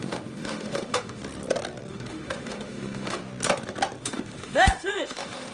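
Two Beyblade Burst spinning tops whirring in a plastic Beystadium, with sharp clacks as they hit each other about four times and a louder knock near the end.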